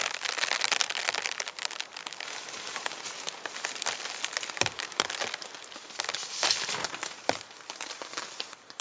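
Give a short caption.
Rain pattering steadily on nylon tent and tarp fabric, with fine drop ticks and the rustle and crinkle of the tarp being handled as guy lines are pulled tight.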